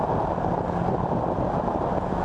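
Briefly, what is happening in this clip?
Late Model Stock race car heard from its in-car camera: the engine runs under a heavy, steady rush of wind and road noise.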